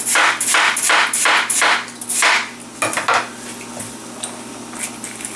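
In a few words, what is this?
knife chopping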